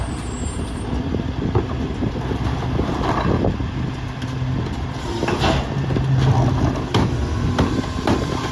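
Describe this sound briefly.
Freightliner/McNeilus rear-loader garbage truck idling steadily while wheeled carts are tipped into its rear hopper. Loads of trash clatter in, with knocks of the carts against the hopper.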